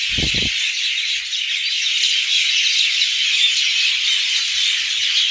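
Dense, continuous chorus of many birds chirping and calling, with a brief low sound about half a second in.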